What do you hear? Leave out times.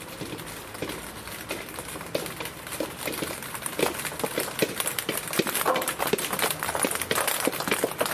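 Many ping-pong balls bouncing down stone steps.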